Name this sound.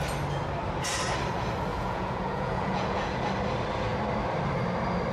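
engine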